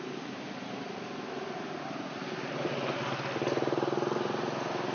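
A motor engine running steadily, growing louder about halfway through as if coming nearer, then easing off a little toward the end.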